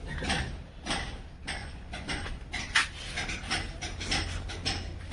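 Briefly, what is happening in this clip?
Irregular scuffing footsteps and light knocks and rubs from handling the phone, over a steady low hum.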